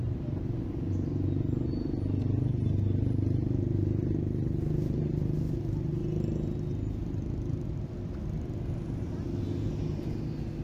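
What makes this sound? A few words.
road traffic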